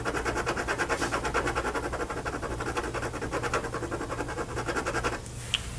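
Pencil shading on paper: a fast, even run of back-and-forth strokes of graphite on a worksheet, stopping about five and a half seconds in.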